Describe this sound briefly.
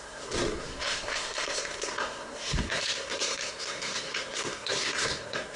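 Irregular clicks, knocks and paper rustles of kitchen items being handled and set down, with a faint steady hum underneath.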